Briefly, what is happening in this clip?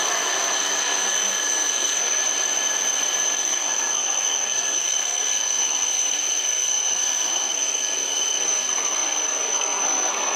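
E3 and E5 series Shinkansen train coupled together, rolling slowly alongside the platform as it pulls in. A steady rushing of running gear and motors.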